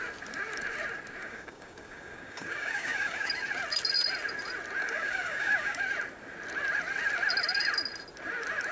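A chorus of frogs calling at the pond, a warbling run of croaks that comes in phrases of one to three seconds with short breaks. Brief high chirps come about three and a half and about seven and a half seconds in.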